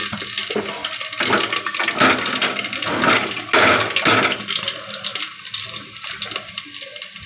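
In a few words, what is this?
frying spices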